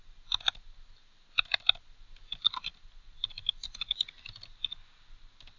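Computer keyboard being typed on: short runs of key clicks with brief pauses between them.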